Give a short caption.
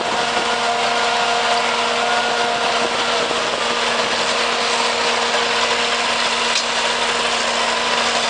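Crawler tractor's diesel engine running steadily under load as it pulls a large ditching plough through the soil, a constant hum throughout.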